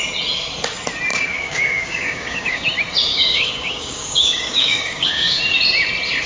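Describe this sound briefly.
Several woodland birds singing over one another in a busy, continuous chorus of quick falling trills and chirps, with a couple of faint knocks.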